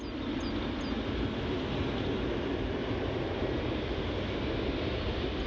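Boeing 777-300ER's GE90-115B turbofan engines on the takeoff run: a loud, steady jet roar that swells in over the first half second.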